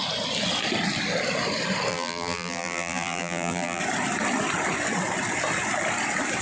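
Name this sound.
water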